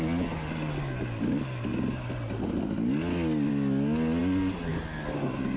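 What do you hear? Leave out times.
Off-road motorcycle engine revving up and down as it is ridden.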